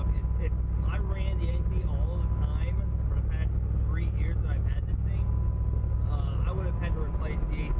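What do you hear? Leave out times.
Engine and road noise inside a moving vehicle's cabin.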